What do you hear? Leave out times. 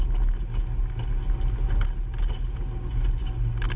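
Honda Pioneer 700-4 side-by-side's single-cylinder engine running steadily under way on a dirt trail, with a heavy low drone and frequent small knocks and rattles from the machine bouncing over the rough ground.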